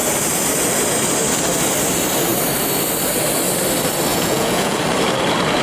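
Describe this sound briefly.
Large-scale model train of open wagons rolling along the track, a steady running noise of wheels on rail.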